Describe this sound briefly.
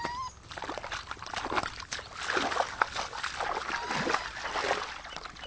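Bare feet wading in a shallow muddy pond and hands sloshing and splashing in the water, in irregular bursts.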